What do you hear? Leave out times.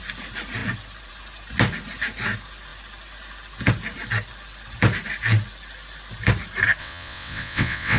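Kitchen knife cutting through maitake mushroom and knocking on a cutting board.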